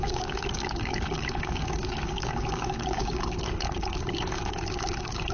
Source-Seine, France - Seine spring
The Seine river is 777,6 km long. This is here the sound of the countless streamlets which nourish the river.